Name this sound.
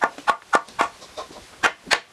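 bamboo knocking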